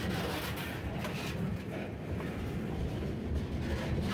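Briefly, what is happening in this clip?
Freight train cars rolling past close by: a loud, steady rumble with repeated clacks of the wheels over the rail joints.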